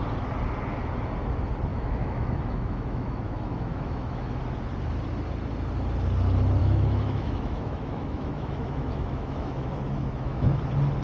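Road vehicle driving: a steady low rumble of engine and tyres, swelling twice, about halfway through and again near the end, with a brief knock just before the second swell.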